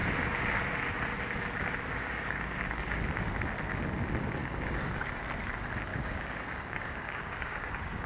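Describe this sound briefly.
Steady wind noise buffeting the microphone of a camera riding on a moving bicycle, mixed with the rolling of the bike's tyres on the towpath.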